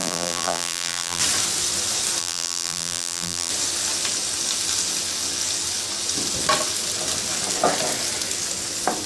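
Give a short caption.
Burgers sizzling in a frying pan, with a spatula now and then scraping and knocking against the pan.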